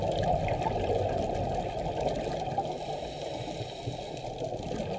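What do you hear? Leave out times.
A scuba diver breathing through a regulator, heard underwater through a camera housing.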